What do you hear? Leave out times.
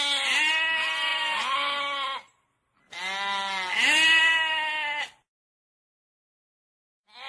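Sheep bleating: a two-part quavering call.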